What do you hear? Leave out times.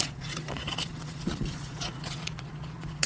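1994 Topps baseball cards being flipped through by hand, the card stock giving soft, irregular snaps and slides as each card is moved to the back of the stack. A faint steady hum runs underneath.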